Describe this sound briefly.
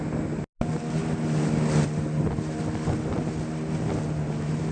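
Outboard motor of a river longboat running at speed, a steady low hum over water rushing past the hull.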